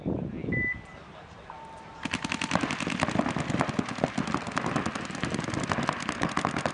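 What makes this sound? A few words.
paintball marker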